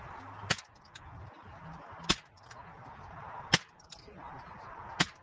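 Ruger 10/22 semi-automatic .22LR rifle firing four single shots, about a second and a half apart.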